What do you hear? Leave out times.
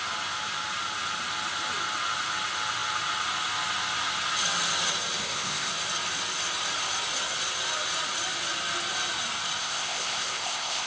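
Sawmill bandsaw headrig running, its band blade cutting lengthwise through a pine log as the carriage feeds it: a steady high-pitched hiss and whine that grows louder during two long stretches while the blade is in the wood.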